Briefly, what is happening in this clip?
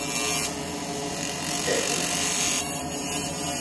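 Fiber laser engraver buzzing steadily as it makes rapid repeated passes over a metal handcuff.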